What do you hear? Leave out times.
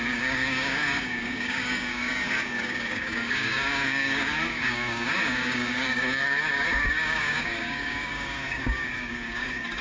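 1980 Honda CR125R's single-cylinder two-stroke engine at race speed, revving up and down through gears and corners. A few hard knocks come through.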